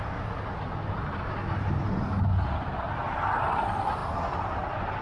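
Street traffic noise with a ragged low rumble, heard from a bicycle riding through the city, and one short low thump about two and a half seconds in.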